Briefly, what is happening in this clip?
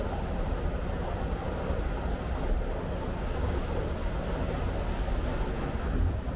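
Log flume lift hill running.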